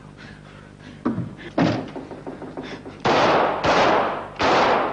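A couple of light knocks, then three loud sharp bangs in quick succession, each dying away over about half a second.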